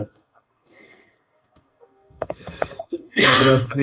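A man's short, loud, breathy vocal burst near the end, after a brief spoken word and a stretch of near quiet.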